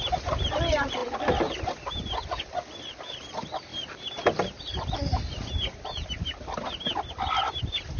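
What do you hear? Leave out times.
Chickens clucking, with a rapid run of short, high cheeps over them.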